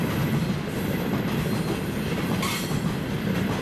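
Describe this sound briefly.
Freight train of container flatcars rolling past: a steady rumble of steel wheels on rail with irregular clacks over the rail joints.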